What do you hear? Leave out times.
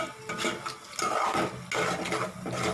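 Metal spoon scraping and stirring scrambled egg in a steel pan.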